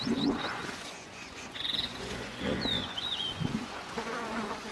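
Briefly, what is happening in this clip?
Wild bush ambience.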